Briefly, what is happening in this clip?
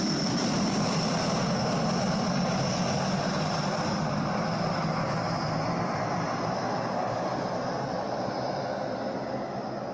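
Sabreliner business jet taking off.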